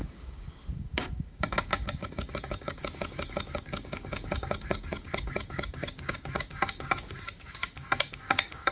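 Ceiling fan clicking rapidly and evenly as it spins, about six ticks a second, stopping near the end. A few single knocks come just before the clicking starts.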